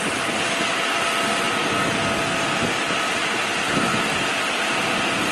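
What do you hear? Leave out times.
A 6.7-litre inline-six turbo diesel engine running steadily at idle, with a steady high whine over it.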